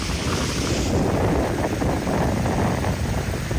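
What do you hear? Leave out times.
Loud, steady rush of water spilling over a concrete weir.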